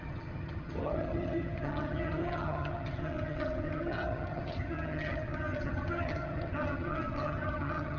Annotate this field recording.
Distant voices of protest, Sports center rear ventilation equipment noise, Traffic Noise, The pedestrian, Sony PCM D50 + Soundman OKM II